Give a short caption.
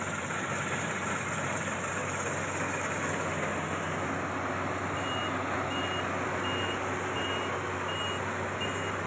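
Marksan MS-1200 crawler combine harvester running steadily while cutting and threshing wheat: a loud, even din of engine and machinery with a steady low hum.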